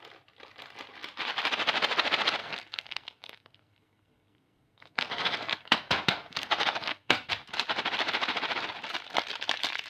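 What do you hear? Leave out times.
Foil-lined plastic snack packet being crinkled and torn open by hand: loud crackling rustles in two long bursts, full of sharp crackles.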